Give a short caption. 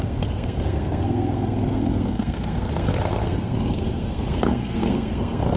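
A column of Harley-Davidson motorcycles riding past one after another, their V-twin engines running in a steady low drone.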